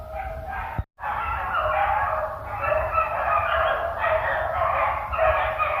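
A pack of beagles baying faintly in the distance as they run a rabbit, many voices overlapping. The sound drops out briefly about a second in and returns a little louder.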